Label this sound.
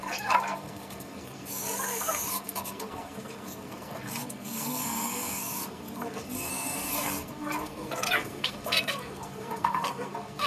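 cordless drill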